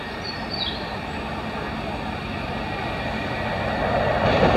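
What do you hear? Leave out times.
Class 47 diesel locomotive approaching.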